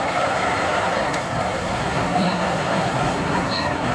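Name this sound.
diesel locomotive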